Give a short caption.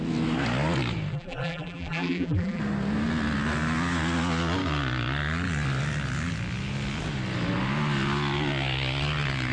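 Motocross bikes racing on a dirt track, their engines revving up and falling back as the riders work the throttle over jumps and turns, several bikes overlapping.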